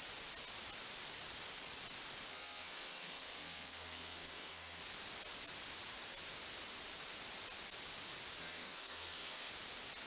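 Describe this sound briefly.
Steady high-pitched whine over an even hiss, unchanging throughout: static from the empty audio channel of an analog FPV video link.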